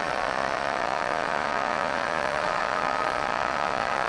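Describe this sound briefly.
Scania K230UB bus's rear-mounted five-cylinder diesel engine running steadily under way, with road and tyre noise, heard from inside the saloon.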